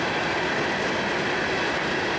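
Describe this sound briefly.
Coal train's open-top hopper cars rolling past: a loud, steady rush of steel wheels on rail, with a thin high tone running through it.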